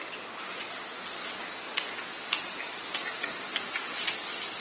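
Light, irregular clicks and taps, about ten of them, over a steady faint hiss: small items being handled on a kitchen counter.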